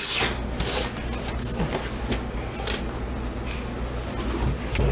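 Sealed cardboard boxes of football trading cards being slid and restacked on a table: a brushing swish at the start, scattered light taps, and one loud thump about five seconds in as a box is set down.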